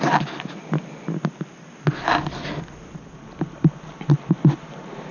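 Footsteps climbing a stairwell at a hurried pace: irregular thuds on the stair treads that come quicker together about two-thirds of the way in, with two short hissy bursts before that.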